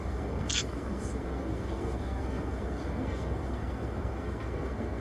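Waterside outdoor ambience: a steady low rumble throughout, with a single sharp clack about half a second in.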